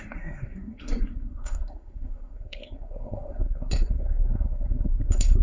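Occasional clicks from a computer keyboard and mouse, about six spread out, over a low steady hum.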